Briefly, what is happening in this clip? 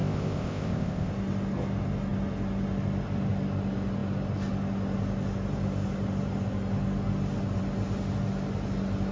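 A steady mechanical hum with a low drone that holds an even pitch throughout.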